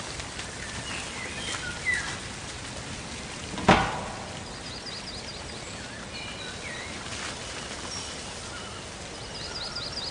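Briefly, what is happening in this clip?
Outdoor rural ambience: a steady soft hiss with small birds twittering now and then.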